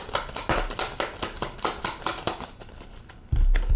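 A deck of tarot cards shuffled by hand: a quick run of crisp clicking snaps, about seven a second, that dies away after about two and a half seconds. A short low bump follows near the end.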